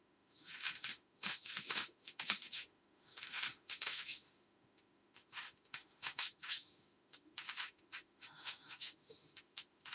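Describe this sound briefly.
A knife blade scoring a grid of cuts into foam: a long series of short, high-pitched scraping strokes, one after another with brief gaps. The blade is going dull from cutting foam.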